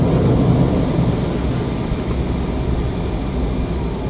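Cabin noise inside an Embraer E190 airliner rolling on the ground: the steady sound of its twin GE CF34 turbofan engines over a heavy low rumble. It eases off slightly toward the end.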